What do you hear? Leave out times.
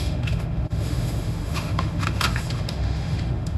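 Scattered light plastic clicks and taps as a pocket multimeter's plastic case halves and back are handled and fitted together, with a steady low hum underneath.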